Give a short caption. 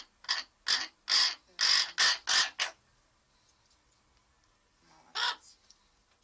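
A raven calling.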